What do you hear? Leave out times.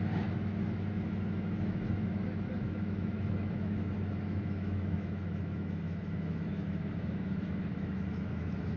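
Steady low drone of a moving train heard from inside a passenger carriage, with a few brief clicks scattered through it.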